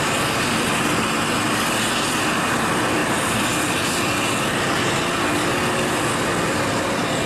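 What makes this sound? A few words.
forage harvester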